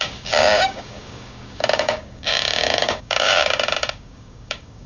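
A sharp click, then a run of short bursts of rapid creaking, ratchet-like clicking, the longest two about a second each in the middle, and another single click near the end.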